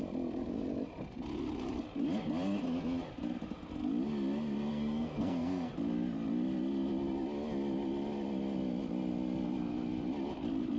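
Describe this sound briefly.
Enduro dirt bike engine running under way, its revs rising and falling continuously as the rider works the throttle.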